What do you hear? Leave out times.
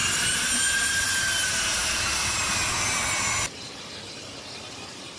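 A-10 Thunderbolt II's GE TF34 turbofan engines running on the ground, a steady jet whine.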